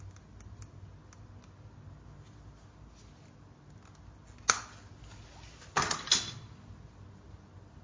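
A low steady hum, broken by three sharp plastic-and-metal clacks: one a little past four seconds in, then two close together about a second and a half later. These come from a caulking gun being worked and put down while a rubber cast-iron-to-plastic transition cuff is sealed with silicone and handled.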